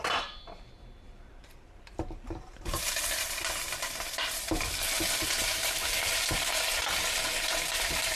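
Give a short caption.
Raw shell-on shrimp going into hot olive oil in a frying pan: after a couple of sharp knocks.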